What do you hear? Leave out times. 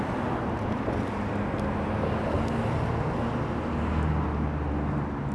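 Street traffic.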